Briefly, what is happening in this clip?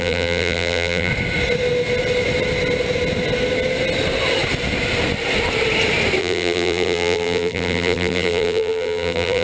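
Electric go-kart motor whining from on board the kart, its pitch rising and falling as the kart speeds up and slows through the corners, over steady tyre and wind noise.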